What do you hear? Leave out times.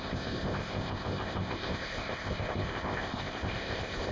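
Narrow-gauge steam locomotive working along the line: a steady noise of exhaust steam and running gear.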